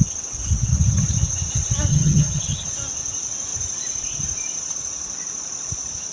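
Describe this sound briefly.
Steady high-pitched insect drone in the riverside vegetation.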